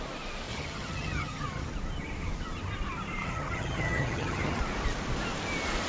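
Ocean surf: a steady rushing wash of waves fading in at the start, with many short high chirps scattered over it.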